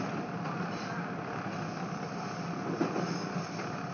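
Toronto TTC subway train running along the track: steady wheel-and-rail noise with a faint steady whine, and one sharp clack about three seconds in.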